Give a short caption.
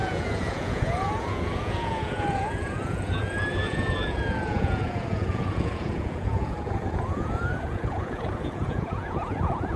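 Several emergency vehicle sirens wailing at once, their rising and falling tones overlapping.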